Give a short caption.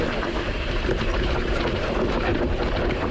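Mountain bike rolling fast downhill over loose volcanic gravel and rock, with wind rushing over the GoPro microphone: a constant rumble and hiss with many small clicks and rattles from the tyres and bike.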